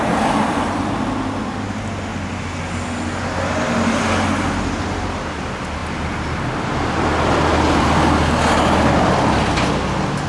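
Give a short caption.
Road traffic going by on a street: several vehicles pass one after another, each swelling up and fading away.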